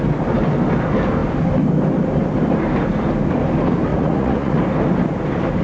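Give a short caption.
Train running along the track, heard from the driving cab: a steady rumble of wheels on rail, with a faint steady hum and occasional clicks from the wheels.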